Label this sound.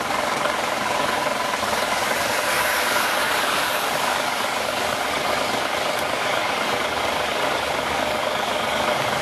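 engine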